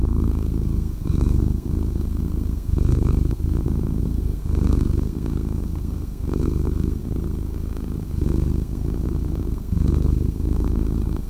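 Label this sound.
cat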